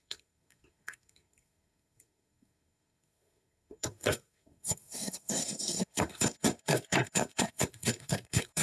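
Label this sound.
knife chopping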